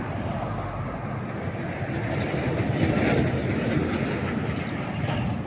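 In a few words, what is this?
road noise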